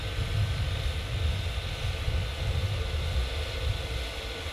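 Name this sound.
power drill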